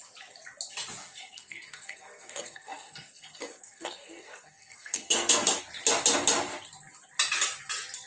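Dal sloshing and splashing in an open steel pot as it is stirred with a metal ladle, with light clinks of steel. Three louder splashing bursts come a little past halfway.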